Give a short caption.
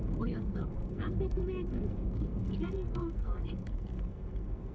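A car driving slowly on a paved road, its engine and tyre noise a steady low rumble.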